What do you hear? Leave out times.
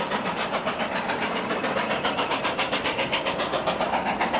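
Steam locomotive working hard on a passenger train, its exhaust beats rapid and even.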